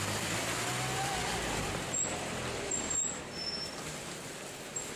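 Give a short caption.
Small rear-loading garbage truck's diesel engine running and revving as the truck pulls away.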